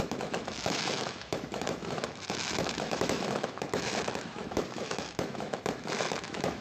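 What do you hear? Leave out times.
Fireworks going off.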